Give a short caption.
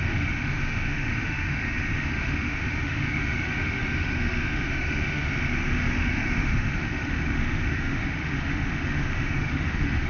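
Car driving steadily along a snowy road, with a continuous low rumble of engine and tyre noise.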